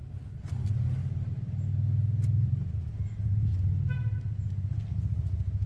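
A motor vehicle's engine running with a low, pulsing rumble that grows louder about half a second in. A short horn toot sounds about three and a half seconds in.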